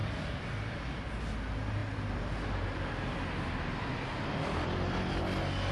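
City street traffic: vehicles running on the road alongside the pavement, a steady rumble that swells louder about four and a half seconds in.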